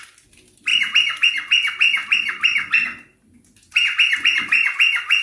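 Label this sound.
cockatiel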